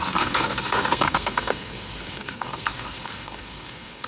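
Light rustles and crackles of dry leaf litter as a dog shifts about on the forest floor, a scattering of them in the first two seconds and then fewer. Under them runs a steady high-pitched insect drone.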